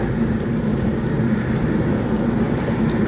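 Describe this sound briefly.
Steady low rumble of wind and road noise from a road bicycle being ridden along a main road.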